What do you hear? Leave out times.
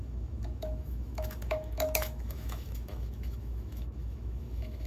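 Needle-nose pliers working an Oetiker crimp clamp on a glycol line's brass barb.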